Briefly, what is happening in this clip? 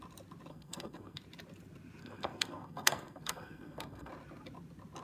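Screwdriver clicking and scraping on the screw terminals of a plastic smart wall switch as the neutral wire is fitted: irregular small clicks, with a few sharper ones.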